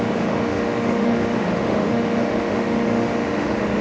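Steady mechanical hum and hiss with several steady tones in it.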